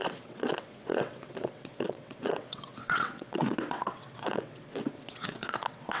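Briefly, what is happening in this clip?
Close-miked eating sounds.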